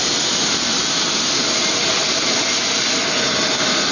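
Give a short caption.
Steam from a steam-hauled train hissing steadily as it blows along the platform beside the carriages.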